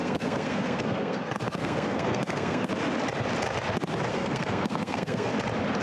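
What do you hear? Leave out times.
Aerial firework shells bursting.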